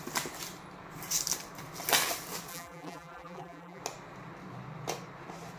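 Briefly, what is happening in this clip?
Plastic shrink wrap crinkling and tearing in a string of short, sharp crackles as it is cut with a utility knife and peeled off a cardboard phone box.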